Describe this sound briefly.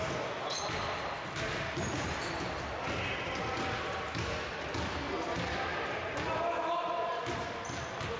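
Basketball bouncing on a wooden indoor court during live play, with echo from a large sports hall, amid voices on and around the court.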